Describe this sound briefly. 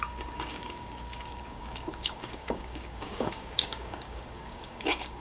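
Close-miked eating sounds: a person chewing and biting king crab meat, with scattered soft wet clicks and smacks. A faint steady high tone hums underneath.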